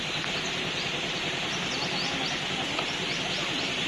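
Open-air countryside ambience: a steady high hiss with a run of short bird chirps through the middle, and one brief click about half a second in.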